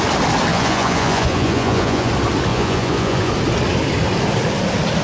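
Shallow creek running over rocks: a steady rush of water. About one and a half seconds in it turns a little quieter and duller.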